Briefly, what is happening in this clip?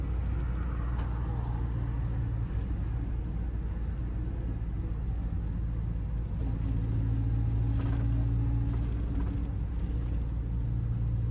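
Cabin noise of a vehicle travelling at highway speed: a steady low road and engine rumble, with an engine hum that swells and fades a few times.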